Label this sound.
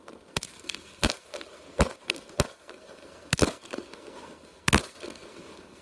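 firework cake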